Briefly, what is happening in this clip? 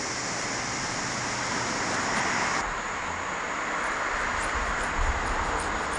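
Outdoor ambience: a steady rushing noise like distant traffic.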